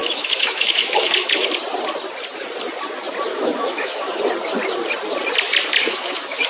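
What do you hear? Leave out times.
Outdoor nature ambience: birds chirping and trilling over a high insect call that pulses at an even rate.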